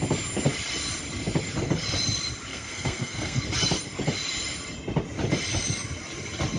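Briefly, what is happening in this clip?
Train wheels knocking over rail joints and pointwork, with high-pitched flange squeal from the wheels on the rails.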